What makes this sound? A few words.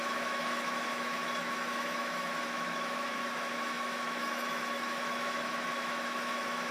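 lathe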